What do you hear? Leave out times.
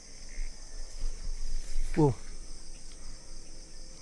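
Steady high-pitched chorus of crickets at night.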